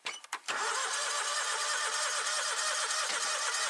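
Two clicks, then a John Deere Gator 6x4's engine cranking on its electric starter for about three and a half seconds and cutting off without catching: a cold engine tried before the choke is set.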